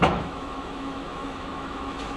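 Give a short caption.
Interior of a tram standing at a stop: a steady hum from the tram's on-board equipment.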